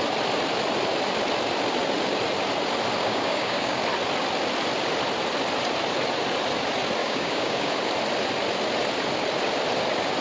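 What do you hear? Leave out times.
Himalayan river water rushing, a steady, even noise with no change through the stretch.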